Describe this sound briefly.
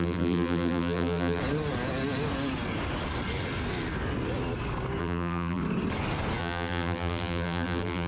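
Yamaha 250cc two-stroke dirt bike engine revving up and down as it is ridden hard around a motocross track, its pitch rising and falling again and again.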